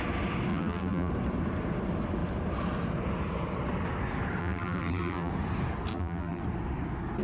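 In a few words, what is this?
traffic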